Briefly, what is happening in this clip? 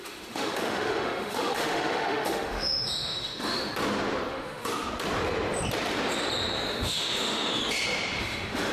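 Squash rally: the ball is struck by racquets and smacks against the court walls again and again. Short high shoe squeaks on the court floor come in among the hits.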